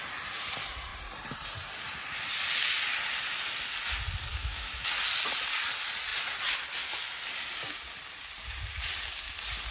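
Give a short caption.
Parboiled rice and ground meat sizzling in a frying pan over a wood campfire, with a wooden spatula stirring and scraping through it.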